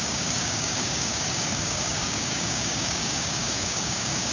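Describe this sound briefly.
Waterfall pouring into a pool: a steady, loud, even rush of falling water.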